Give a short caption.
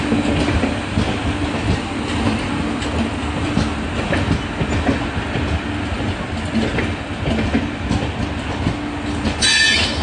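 LHB express coaches rolling past slowly after departure, wheels rumbling and clattering on the rails.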